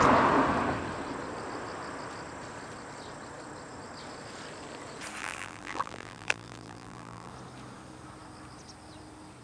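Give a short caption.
Insects chirring steadily in the background.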